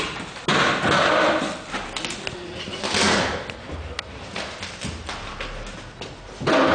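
Rustling and handling noise from the blower door's nylon door panel and fan housing as the fan is fitted to the panel opening, coming in several swells with a sharp knock about half a second in. No steady fan hum is present: the fan is not running.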